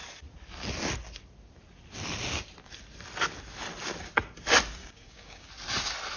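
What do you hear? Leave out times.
Hands pulling apart and fluffing polyester wadding: a series of irregular rustling, tearing and scraping sounds.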